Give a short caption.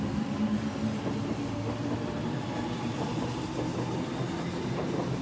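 Sydney Trains B-set (Waratah Series 2) electric train at the platform.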